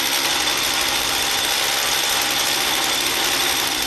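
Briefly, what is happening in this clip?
Chainsaw running at full throttle in an Alaska chainsaw mill, ripping a black walnut log lengthwise.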